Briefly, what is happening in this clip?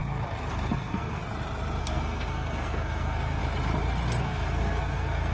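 John Deere tractor's diesel engine running steadily under load as it drags a disc harrow through the soil, with a few sharp knocks.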